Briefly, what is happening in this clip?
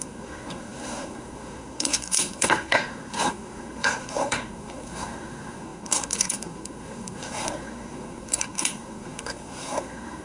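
Metal spring-release cookie scoop clicking again and again as its squeeze handle is worked, with short scrapes of the scoop against the saucepan while thick cookie dough is scooped out and dropped. The clicks come at an irregular pace.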